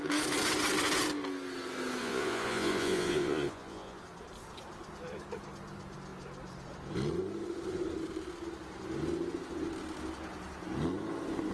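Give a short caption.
Aston Martin V12 revved while parked.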